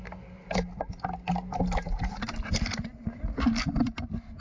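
Water splashing and sloshing around an action camera held at the water's surface, dipping in and out: a dense, irregular run of clicks and splashes over a low steady hum.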